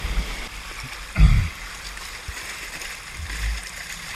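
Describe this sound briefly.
River rapids splashing against a kayak as it runs a wave train.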